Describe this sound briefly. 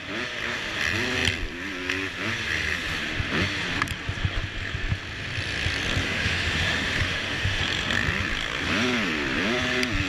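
Motocross bike's engine heard from on the bike, revving up and down hard through turns and straights while racing on a dirt track.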